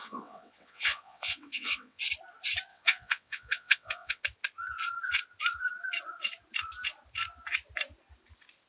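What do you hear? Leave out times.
Machete blade scraping the charred skin off a fire-roasted climbing perch.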